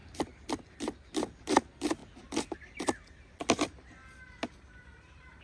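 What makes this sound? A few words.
knife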